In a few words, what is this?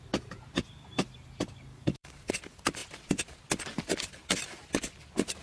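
digging tool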